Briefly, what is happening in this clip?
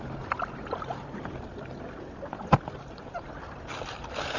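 Sea water lapping and gurgling against concrete breakwater blocks.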